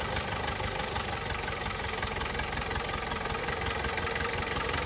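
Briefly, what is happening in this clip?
Tractor diesel engine running steadily.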